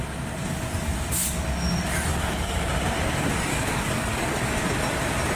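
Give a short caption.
Diesel-electric locomotive of a moving train running on the track, a dense rumble and rattle.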